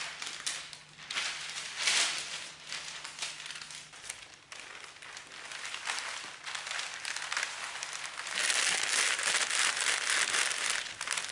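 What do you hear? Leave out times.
Baking paper crinkling and rustling as an iron is slid over it and hands smooth and handle it, pressing beeswax into the fabric underneath.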